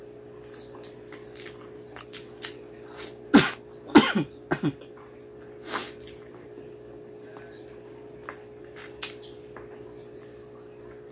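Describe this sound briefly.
Close-miked mouth sounds of eating mutton curry and rice by hand: small chewing and lip-smacking clicks.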